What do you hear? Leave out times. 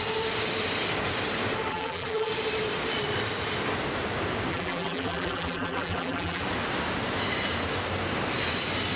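A long double-stack intermodal freight train rolling steadily across a steel truss bridge: a continuous rumble of wheels and cars, with high-pitched wheel squeals that come and go.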